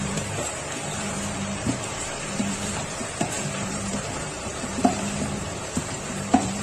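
Peas, potato and masala sizzling in oil in a steel kadhai as raw rice is tipped in from a plastic bowl, with a few short, light knocks and the sharpest one near the end.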